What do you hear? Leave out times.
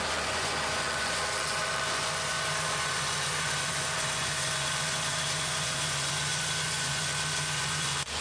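Tractor engine running steadily at working speed, driving a PTO flail mower with Y-blades as it cuts tall grass and weeds.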